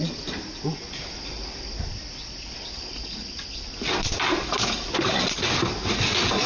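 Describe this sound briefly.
Steel-bar pig cage on a trailer rattling and clanking as a pig is pushed into it.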